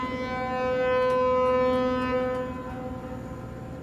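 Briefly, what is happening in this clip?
A ferry's horn sounds two long blasts on the same low, steady pitch.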